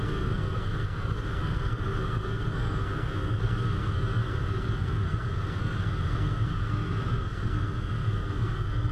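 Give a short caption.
Floatplane in flight: a steady engine and propeller drone under a loud rush of wind on the microphone.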